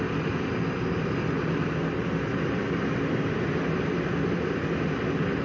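JCB crawler excavator's diesel engine running steadily while its hydraulic boom and bucket are worked, a continuous even drone.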